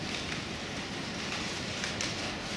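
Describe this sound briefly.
Crumpled brown-paper puppet rustling and crinkling as it is handled and moved.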